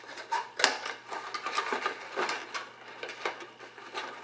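Scissors clicking and snipping at the wire twist ties that hold a plastic blaster barrel in a cardboard tray, with the cardboard rustling: a string of irregular light clicks, the sharpest about a second in.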